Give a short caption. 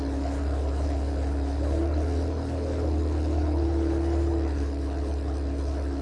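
2014 SEAT Leon Cupra 280's turbocharged 2.0-litre four-cylinder idling after a cold start through a non-resonated Cobra cat-back exhaust.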